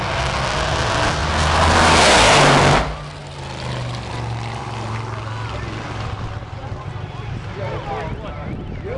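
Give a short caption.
Drag racing car making a full-throttle pass down the strip.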